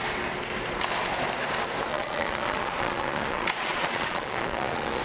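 Ice hockey play in a rink: a steady wash of skating and crowd noise, broken by a few sharp clacks of sticks and puck. Near the end a referee's whistle starts with a single long, steady note, blowing the play dead.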